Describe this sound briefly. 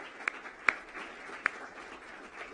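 Audience applauding.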